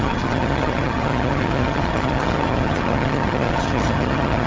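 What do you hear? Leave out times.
Scania CN270UB city bus heard from inside the passenger cabin while driving: steady diesel engine drone and road noise.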